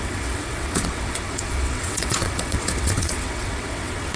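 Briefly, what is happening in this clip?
Typing on a computer keyboard: a couple of single clicks.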